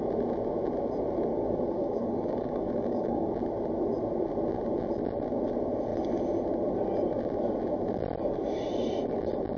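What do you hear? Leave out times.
Steady road and engine noise of a moving car, heard inside the cabin through the dash cam's microphone: an even rumble that holds level throughout.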